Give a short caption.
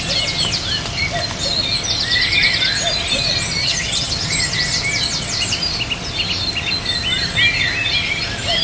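Several small songbirds chirping and singing together, with many quick high notes and short arched calls overlapping throughout, over a faint steady low background noise.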